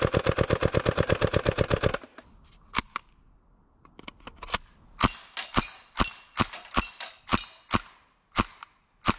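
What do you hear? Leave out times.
Gas blowback airsoft Tec-9 firing. There are long full-auto bursts of rapid shots, each shot with the slide's blowback clack.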